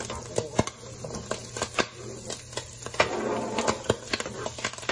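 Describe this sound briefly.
Diced onion, carrot and bell pepper tipped and scraped off a glass cutting board with a wooden spoon into a pot of frying ham cubes: pieces dropping in, the spoon scraping and tapping the board, with many irregular sharp clicks and crackles.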